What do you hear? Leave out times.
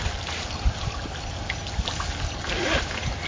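African elephant bull drinking: water trickling and pouring as it empties trunkfuls into its mouth, with a few short splashes.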